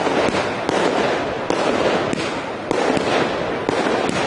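Fireworks display: a rapid, irregular string of sharp bangs, about two a second, over a continuous hiss.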